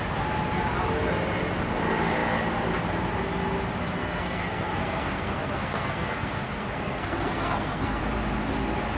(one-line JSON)
{"title": "Sanmin District, Kaohsiung - In the street", "date": "2012-02-25 15:00:00", "description": "Traffic Noise, Restaurants are finishing cleaning, Sony ECM-MS907, Sony Hi-MD MZ-RH1", "latitude": "22.64", "longitude": "120.30", "altitude": "10", "timezone": "Asia/Taipei"}